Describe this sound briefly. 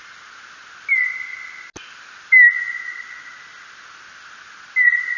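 Birdlike noctule bat calls brought down to audible pitch: three whistle-like calls, each starting with a slight downward slide.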